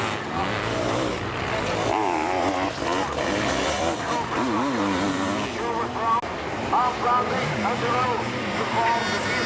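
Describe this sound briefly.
Sidecar motocross outfits racing on a dirt track, their engines revving up and down as they pass.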